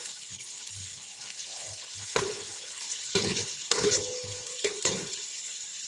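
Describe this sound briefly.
Sliced onions sizzling in hot ghee in a metal pot, being lightly fried.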